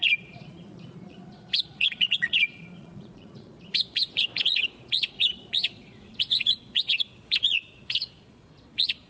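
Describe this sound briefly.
Red-whiskered bulbul singing: short phrases of a few quick warbling notes, repeated over and over with brief pauses between them.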